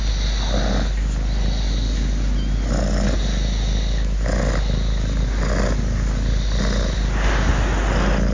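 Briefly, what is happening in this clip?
A domestic cat purring steadily and evenly while being stroked.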